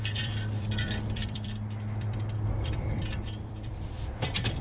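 Long metal tubes clinking, rattling and scraping against each other and against other scrap metal as they are handled and loaded into a trailer, with a steady low hum underneath.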